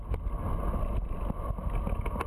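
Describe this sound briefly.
Steady wind and road rumble on a bicycle-mounted camera riding through city traffic, with a few sharp knocks from the bike and mount.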